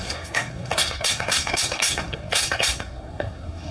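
Hairspray being sprayed onto hair in a quick series of about eight short hissing bursts.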